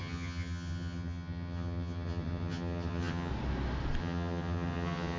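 A person slurping long wheat noodles off a fork, the hissy sucking strongest right at the start, over a steady low hum.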